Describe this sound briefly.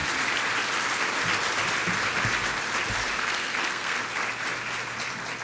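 Audience applauding.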